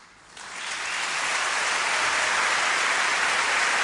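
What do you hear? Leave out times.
A large concert audience applauding after an orchestra's final note.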